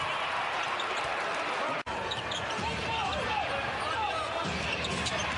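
Basketball arena crowd noise during live NBA play, a steady din of many voices with game sounds on the court. The sound drops out for an instant just over one and a half seconds in, where the footage cuts between plays.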